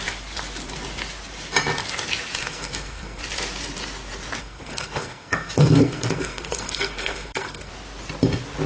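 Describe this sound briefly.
Hands kneading and pressing glittery pink slime mixed with beads and sequins in a glass baking dish: uneven wet squishes, crackles and small clicks.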